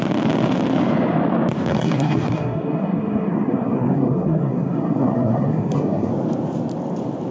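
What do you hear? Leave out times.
Fireworks going off in a dense volley, aerial shells and ground fountains together making a continuous rumble.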